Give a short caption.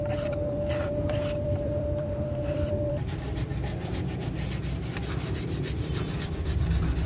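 Metal blade scraping the charred surface off burnt wooden furniture by hand, in a steady run of back-and-forth rasping strokes.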